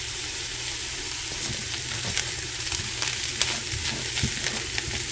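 Diced potatoes sizzling quietly in a frying pan. From about one and a half seconds in, a wooden spatula stirs them, with irregular soft scrapes and taps against the pan.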